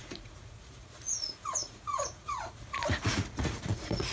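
Chinese crested dog giving about four short, falling whines, then scrabbling and knocking about on the bedding in the last second or so.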